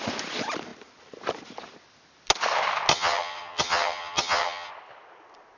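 Rustling and handling of a nylon sling bag as a pistol is drawn from it, then four pistol shots about 0.6 s apart, each followed by a short echoing tail.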